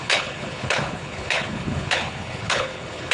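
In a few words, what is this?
hammer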